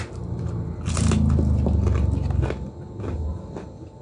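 A crispy fried cracker being snapped and crushed by hand: one sharp crack at the start, then a longer, louder crunching a second later, followed by a few small crackles.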